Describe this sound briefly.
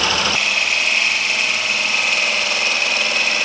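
Hole saw on a drill-driven Notch Master tube notcher cutting a notch into metal pipe: a steady motor whine with the teeth grinding through the tube.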